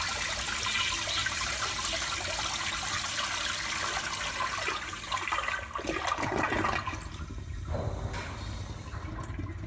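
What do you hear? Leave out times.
A 1991 American Standard Afwall 3.5 gpf commercial toilet flushing on its flushometer valve, with a strong rush of water swirling through the bowl.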